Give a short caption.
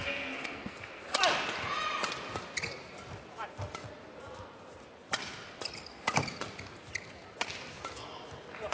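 Badminton rally: rackets striking the shuttlecock at irregular intervals, with shoes squeaking on the court.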